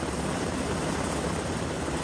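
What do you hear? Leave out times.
Helicopter hovering overhead during a hoist rescue, its rotor and engine running steadily and loud.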